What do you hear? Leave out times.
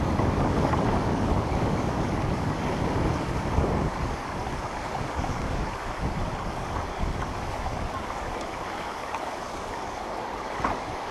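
Rushing water of shallow rocky river rapids around a packraft, with wind buffeting the microphone.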